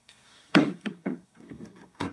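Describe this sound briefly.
Plastic spring clamps being released from an RC truck body and set down on a wooden workbench: a run of separate clicks and clacks.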